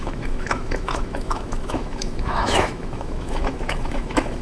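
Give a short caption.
Close-miked eating: a person biting and chewing soft braised eggs, with a steady run of short wet mouth clicks.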